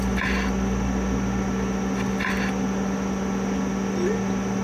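Kitchen knife slicing cherry tomatoes on a wooden cutting board: two sharp knocks about two seconds apart as the blade strikes the board, over a steady low hum.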